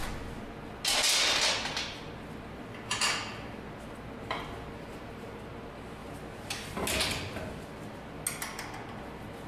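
Irregular metal clanks, knocks and scrapes as an electric motor is handled and test-fitted into a steel mounting bracket in an ATV frame. About six separate knocks, the loudest about a second in with a brief ringing tail.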